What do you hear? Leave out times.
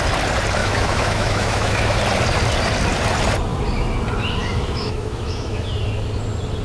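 Flowing stream water with small birds chirping throughout.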